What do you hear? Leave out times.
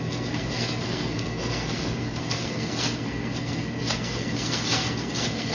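Thin plastic shopping bag rustling and crinkling as a cat walks with the bag's handle looped around its body, dragging it across the floor.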